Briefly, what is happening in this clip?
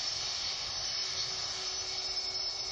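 Boeing 747-400 freighter's four jet engines running as it rolls along the runway.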